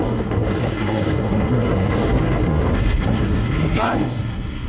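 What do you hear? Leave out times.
Wind rushing over the microphone and skis scraping on hard-packed snow during a fast downhill ski run.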